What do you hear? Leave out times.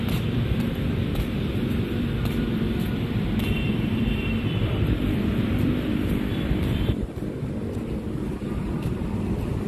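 Steady outdoor city ambience: a continuous low rumble of road traffic, with no single event standing out.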